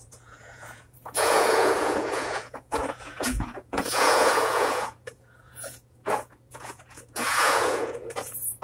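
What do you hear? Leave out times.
A heart-shaped balloon being blown up by mouth.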